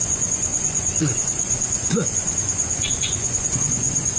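A cricket trilling steadily, a fast, even pulsing at high pitch, with two brief human vocal sounds about one and two seconds in.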